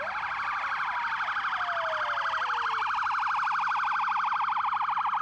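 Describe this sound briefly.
Fire engine and ambulance sirens sounding together, overlapping wails that rise and fall and bursts of fast yelping sweeps.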